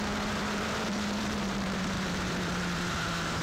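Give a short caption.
Yamaha YZF1000R Thunderace's inline-four engine on the road: a steady cruise.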